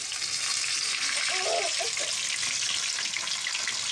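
Rohu fish steaks shallow-frying in hot oil in a kadai: a steady sizzle full of small crackling pops, building up over the first second and then holding.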